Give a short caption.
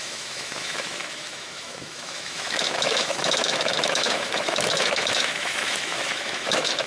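Rain falling, with many drops clicking rapidly on a surface.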